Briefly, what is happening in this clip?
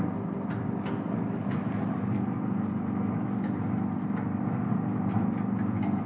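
Table-top sugarcane juice machine running, its 750 W electric motor and three steel rollers giving a steady hum, with scattered small cracks and clicks as the cane is crushed.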